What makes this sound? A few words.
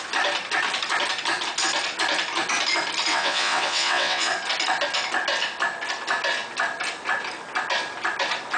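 metal clicking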